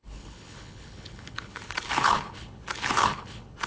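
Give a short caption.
Slime with small foam beads being pressed and squeezed by hand, giving dense rapid crackling and popping.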